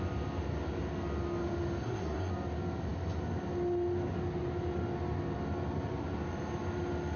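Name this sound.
excavator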